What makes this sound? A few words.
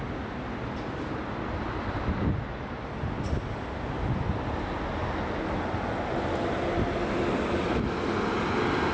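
traffic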